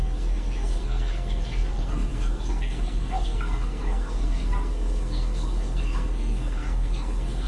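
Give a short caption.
Hot-spring water running from a spout into a glazed ceramic bathtub: a continuous trickle of small drips and splashes over a steady low hum.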